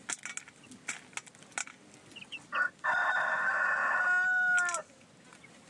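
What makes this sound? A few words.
rooster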